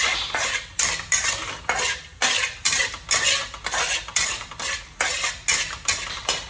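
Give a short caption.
Metal spatula scraping and knocking rapidly against a metal wok, stir-frying frog pieces.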